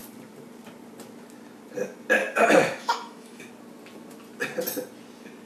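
A baby laughing in short, breathy bursts, loudest about halfway through, with smaller bursts about four and a half seconds in and at the end, over a low steady hum.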